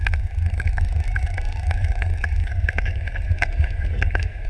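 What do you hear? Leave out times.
Sperm whale clicks heard underwater.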